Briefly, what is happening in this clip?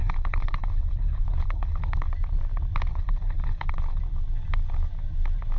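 Steady low rumble of a small vehicle riding slowly over grass, with irregular rattling and clicking and the rush of air against the low-mounted camera's microphone.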